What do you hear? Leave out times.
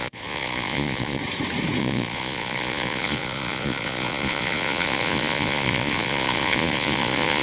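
Kubota DC-105X combine harvester running under load while cutting and threshing rice: a loud, steady mechanical din over a constant low hum.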